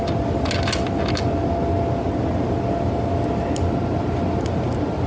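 Plastic Lego bricks clicking as they are handled and pressed together: a quick cluster of sharp clicks about half a second in, then a few fainter single clicks, over quiet room tone with a faint steady hum.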